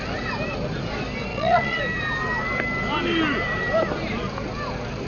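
Scattered voices and chatter of a watching crowd, with a steady low rumble underneath. A held high tone sounds for about two seconds midway.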